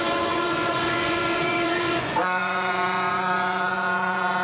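Bus horn blown in one long continuous blast, heard from inside the driver's cabin, switching to a lower, stronger tone about two seconds in. It is the warning sounded going into a blind hairpin bend on a hill road.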